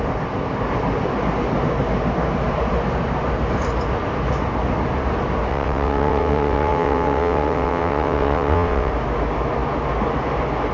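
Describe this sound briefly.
Indian Railways ICF passenger coach running along the track: a steady rumble of wheels and coach body.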